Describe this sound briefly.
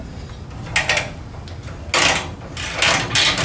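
Hand tool working on the steel suspension parts.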